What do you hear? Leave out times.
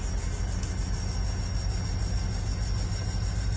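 A consist of CP Rail EMD SD40-2 diesel-electric locomotives running past slowly.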